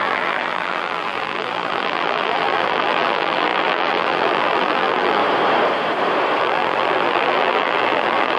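Steady running noise of a South Shore Line electric interurban train rolling along the rails.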